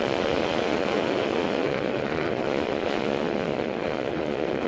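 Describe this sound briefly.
Steady rush of wind over a bike-mounted camera's microphone as a mountain bike rides fast down a dirt track, mixed with the rumble of its tyres on the loose gravel.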